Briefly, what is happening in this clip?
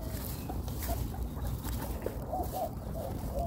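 Guinea pigs munching fruit and vegetables: steady crisp chewing and crunching clicks.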